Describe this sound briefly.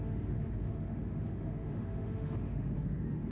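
V/Line VLocity diesel railcar running along the line, heard from the driver's cab: a steady rumble of engine and wheels on rail.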